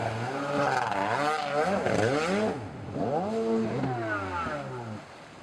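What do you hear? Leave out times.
Ported Yamaha 701 two-stroke twin of a stand-up jet ski, revving hard and falling back again and again as the ski is thrown around. The sound breaks off and comes back abruptly a few times.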